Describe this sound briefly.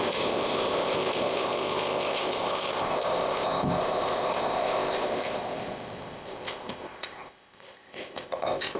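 Milling machine spindle turning a 7.9 mm twist drill that cuts a hole into a metal block, with a steady machine noise.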